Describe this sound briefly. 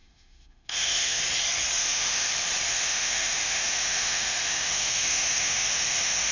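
An electric sanding tool runs steadily against the steel blade of tailor's shears, resurfacing it to take out pits and discoloration.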